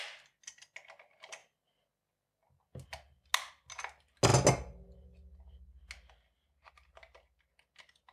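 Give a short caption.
Plastic case of a replacement Sony NP-F970 camera battery cracking and snapping as water-pump pliers squeeze and pry its glued seam apart.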